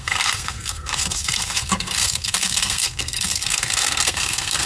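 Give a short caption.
Paper and plastic craft packets rustling and crinkling as they are handled and gathered up, with many small ticks and taps in quick, uneven succession.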